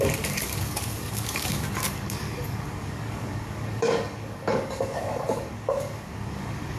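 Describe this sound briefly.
Cooking pot being handled and set down on the kitchen counter: a few scattered clanks and knocks.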